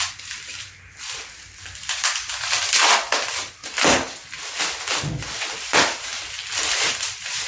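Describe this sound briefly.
Plastic packing wrap crinkling and crackling as it is pulled off a metal belt buckle, with several sharp, louder cracks along the way.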